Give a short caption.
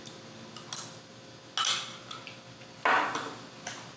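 Metal spoon clinking in a glass dessert cup and the glass knocked down onto a stone countertop: a few sharp clinks and knocks.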